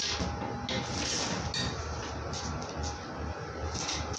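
Metal scissors clinking and knocking against a glass tabletop, a few sharp clicks in the first two seconds, then the scissors starting to cut through brown pattern paper near the end.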